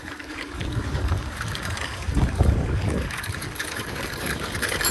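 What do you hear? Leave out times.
Wind buffeting the microphone and low road rumble from a two-wheeler riding fast along a rough dirt track, with no clear engine note.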